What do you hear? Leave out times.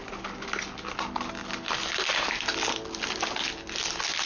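Crinkling of a blind box's foil inner bag being handled.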